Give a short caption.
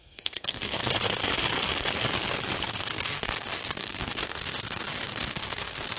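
Weco White Pine Flower youth firework fountain.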